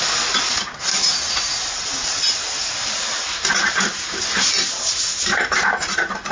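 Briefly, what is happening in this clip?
Metal transmission parts clinking and clattering as clutch plates and hub parts are handled and fitted into a 6T41 automatic transmission's aluminium case.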